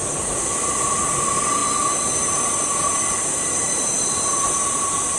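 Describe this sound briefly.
Nankai 2000-series electric train pulling away round a curve.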